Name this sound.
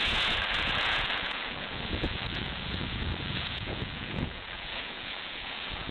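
wind noise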